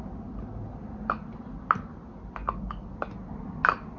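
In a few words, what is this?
tapping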